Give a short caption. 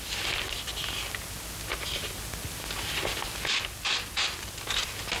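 Magazine paper rustling as pages are handled and torn out.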